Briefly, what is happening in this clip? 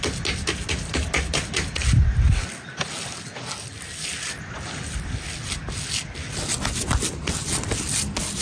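Hands slapping and kneading minced meat on a wooden chopping block.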